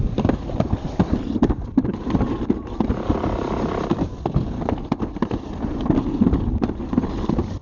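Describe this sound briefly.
Alpine slide sled running fast down a concrete chute: a continuous loud rumble and rattle of the sled on the track, with many sharp knocks through it.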